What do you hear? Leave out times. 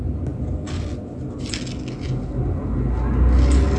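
A few faint clicks and taps from fingers handling and tapping a small Android tablet.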